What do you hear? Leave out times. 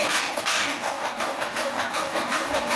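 Vintage MWM single-cylinder stationary diesel engine with a large flywheel, running with a steady rhythmic beat of firing strokes.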